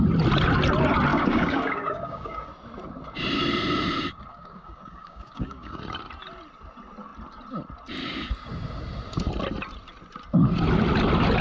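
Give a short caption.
Scuba diver breathing through a regulator underwater.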